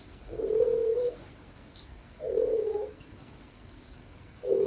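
Three faint, low animal calls, each held at a steady pitch for under a second, spaced about two seconds apart.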